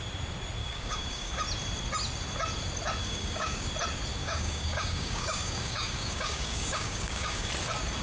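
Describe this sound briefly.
Junglefowl clucking call.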